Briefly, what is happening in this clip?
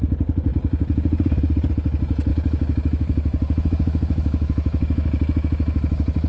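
Quad ATV engine running steadily at low revs, with an even, fast firing pulse.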